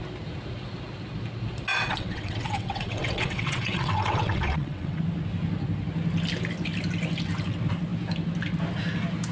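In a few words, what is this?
pouring water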